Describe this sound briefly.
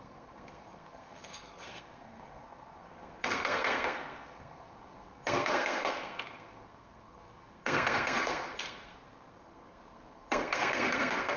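Mallet driving a chisel into wood, chopping out the waste of a bridle joint.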